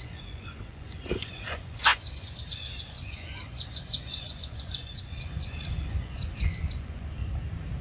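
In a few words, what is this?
chirping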